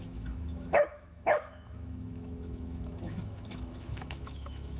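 Dog barking twice during rough play, two short, loud barks about half a second apart.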